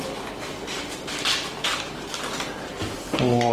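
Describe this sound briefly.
Black construction paper being handled: soft rustles and light clicks.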